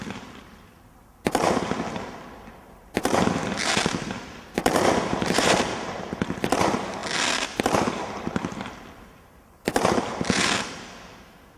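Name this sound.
firework barrage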